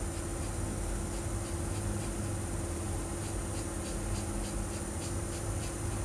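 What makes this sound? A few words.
marker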